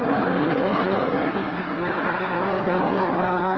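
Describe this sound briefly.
DJI F550 hexacopter's six electric motors and propellers humming steadily in flight, heard from a camera mounted on the craft itself.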